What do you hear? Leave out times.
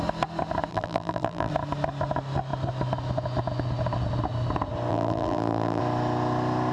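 Ferrari F40's twin-turbo V8 through a Tubi Style exhaust, pulling up through the gears with rising pitch and brief breaks at each upshift, holding steady revs for a spell.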